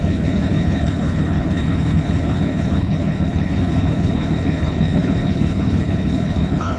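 A steady low mechanical hum with a faint fine pulsing, unchanging for several seconds; a few new higher steady tones come in near the end.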